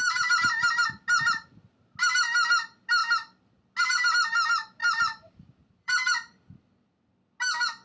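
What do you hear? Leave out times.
Speck (greater white-fronted goose) calling.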